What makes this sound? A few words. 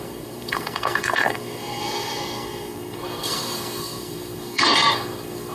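water pouring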